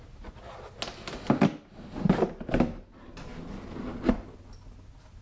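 A carpeted trunk liner being pushed into the tight space of a Harley-Davidson Tour-Pak trunk: rubbing and scraping with several sharp knocks against the trunk's shell, the loudest about two, three and nearly four and a half seconds in.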